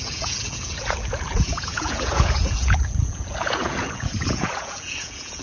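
Shallow water sloshing and splashing with a steady low rumble of wind on the microphone, while an angler plays a fish on a bent rod.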